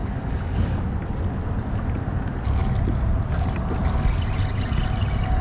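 Wind buffeting the head-mounted camera's microphone, a steady low rumble, with water lapping at the kayak hull. A faint steady hum joins about two and a half seconds in.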